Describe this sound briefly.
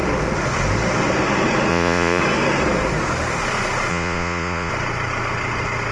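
Mahindra EarthMaster SX backhoe loader's diesel engine running steadily while the machine stands in river water.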